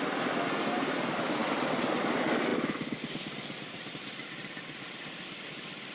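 A motor vehicle's engine running close by, getting louder until about two and a half seconds in, then dropping off quickly and carrying on more faintly.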